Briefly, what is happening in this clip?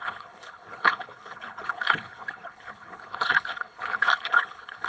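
Kayak paddle blades dipping and pulling through the water in steady alternating strokes, with splashing and water slapping along the plastic hull.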